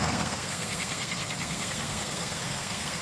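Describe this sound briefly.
JASDF UH-60J rescue helicopter running on the ground with its twin turboshaft engines and main rotor turning.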